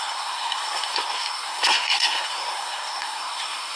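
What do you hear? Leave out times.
Small metal clinks and taps as tweezers, brass parts and a metal bar jig are handled on nickel-silver model railway track.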